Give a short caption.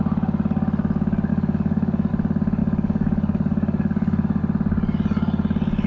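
Small fishing boat's engine running steadily at an even speed.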